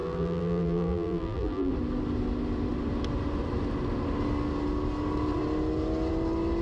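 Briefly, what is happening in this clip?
BMW E46 M3's straight-six engine, heard from inside the cabin, pulling hard through the gears on track: its pitch climbs toward about 7,000 rpm and drops sharply at each upshift.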